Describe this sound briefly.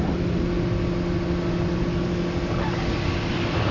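Boat motor running steadily at speed with a constant droning hum, under the rush of water along the hull and wind on the microphone.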